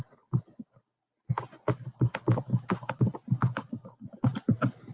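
Stylus tapping and scratching on a touchscreen while handwriting words: a few scattered knocks, a short pause, then a quick irregular run of light knocks from about one and a half seconds in.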